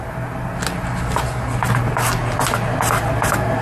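Foamy slime being stirred with a plastic spoon: irregular soft clicks and pops as air bubbles in the foam burst and squish. They come several a second from about a second in.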